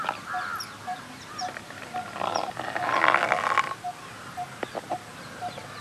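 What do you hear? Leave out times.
Several birds calling.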